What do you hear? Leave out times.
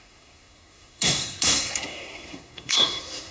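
Socket wrench ratcheting in short bursts of sharp clicks, with pauses between, as the rear hub bolts are run down and torqued.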